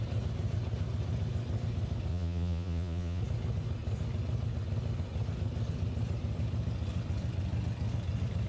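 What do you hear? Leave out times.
Harley-Davidson Night Train 1450's air-cooled V-twin engine idling steadily.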